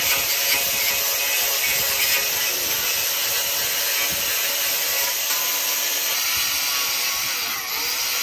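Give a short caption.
Angle grinder with a sanding disc grinding a rust spot on a truck's steel door down to bare metal: a steady motor whine over a rough scraping hiss.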